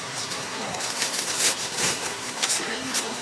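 Indistinct background talk with scattered light clicks and clatter over a steady hiss.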